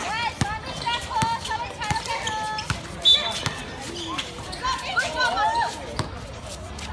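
A basketball dribbled on a hard outdoor court: a run of sharp bounces, some quick and some spaced, while voices call and shout over the play.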